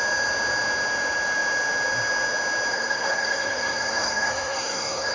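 Handheld hot-air plastic welding gun running steadily, its blower giving a rushing hiss with a constant high whine, preheating the plastic boat hull until it softens.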